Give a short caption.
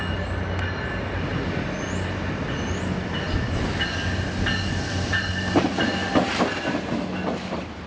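Diesel-hauled passenger trains on the main line: a Virginia Railway Express commuter train rumbles and clatters past over the rails.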